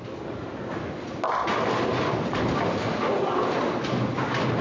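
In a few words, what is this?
bowling pins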